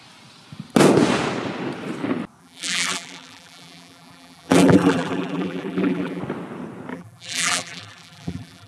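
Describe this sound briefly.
Tai Pan Afterburner firework rockets going off one after another.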